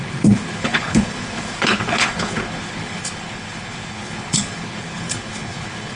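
Scattered sharp clicks and light knocks from a disassembled smartphone and its display module being handled and set down on a rubber repair mat, the loudest about half a second in and a few more spread through the rest.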